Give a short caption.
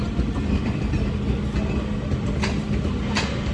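Passenger train coaches rolling past on an arrival: a steady rumble and low hum, with sharp irregular wheel clicks as the wheels cross rail joints.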